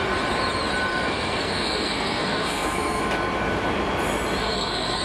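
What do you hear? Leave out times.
Class 67 diesel locomotive, with its two-stroke V12 engine, pulling a train away past the platform.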